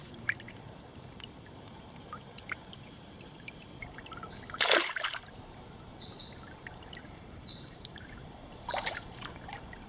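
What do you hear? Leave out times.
Shallow creek water trickling over gravel, with several splashes.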